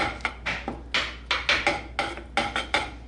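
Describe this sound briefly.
Metal spoon scraping against a glass baking dish as it scoops through a baked cheesy potato bake with a crispy top: runs of quick scrapes.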